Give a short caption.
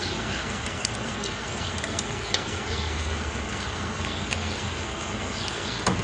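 Steady background noise with short, high chirps repeating throughout and a few sharp clicks and knocks as a hand handles a Mercedes truck's wiring harness and fittings by the chassis rail.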